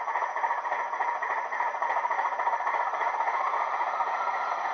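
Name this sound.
model train sound chip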